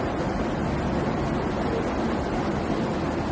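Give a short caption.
Steady, even rushing noise of floodwater and heavy rain.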